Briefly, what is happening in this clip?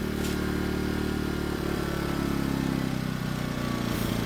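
Smarter Tools 2000-watt inverter generator with a Yamaha MZ80 engine running.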